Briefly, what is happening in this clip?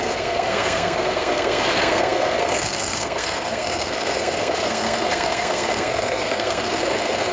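Wood lathe running steadily while a hand-held turning chisel scrapes and cuts a spinning wooden spindle. The rasping of the tool on the wood swells and fades as the cut is pressed in and eased off.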